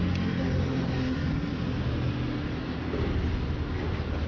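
Motorcycle engine running at idle amid road traffic rumble.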